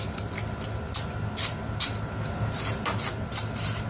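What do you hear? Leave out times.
Irregular sharp clicks and crackles of boiled crawfish shells being cracked and peeled by hand, mixed with wet mouth sounds of sucking and eating the meat close to the microphone.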